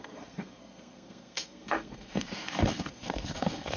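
Handling noise from a camera being picked up and carried against clothing and an arm: irregular knocks and rubbing, starting about one and a half seconds in and getting louder.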